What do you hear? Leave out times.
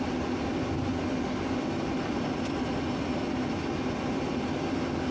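Steady cockpit noise of a Boeing 737 taxiing on the ground, with its engines at idle and the air conditioning running, under a constant low hum.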